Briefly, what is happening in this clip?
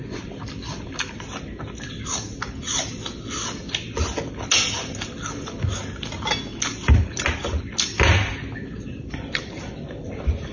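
Crunchy biting and chewing of raw apple slices, with many small crackly clicks and a few sharper knocks.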